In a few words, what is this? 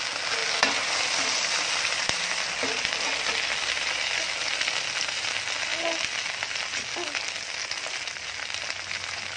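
frying fish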